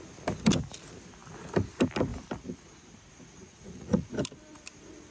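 Irregular metal clicks and clinks, about nine in all, from pliers working a nut and bolt on the steel lever linkage of a backpack sprayer while the nut is tightened.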